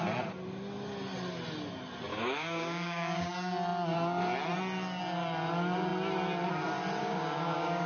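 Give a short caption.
Several two-stroke racing underbone motorcycles revving hard as they pass one after another, their engine pitches rising and falling with the throttle and gear changes and overlapping each other. A steady low drone runs underneath most of the time.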